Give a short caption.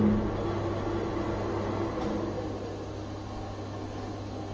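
Manual metal lathe running: a steady motor and gear hum while it turns a steel bar.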